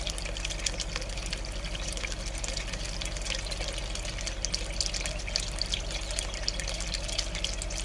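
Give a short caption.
Steady trickle of running water, full of fine crackles, over a low steady hum.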